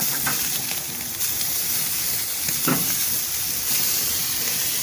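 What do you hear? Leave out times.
Wagyu steaks sizzling on a charcoal grill as they are flipped with metal tongs, a steady hiss broken by several sharp clicks of the tongs on the grate.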